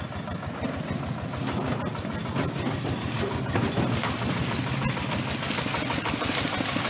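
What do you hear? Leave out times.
Single-cylinder diesel engine of a two-wheel hand tractor running with a fast, even chugging.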